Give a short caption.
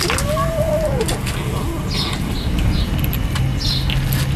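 Kittens eating dry kibble from a plate: quiet, scattered crunching and ticks throughout.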